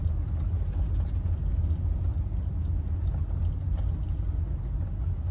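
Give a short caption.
Inside a moving car: a steady low rumble of engine and road noise while driving.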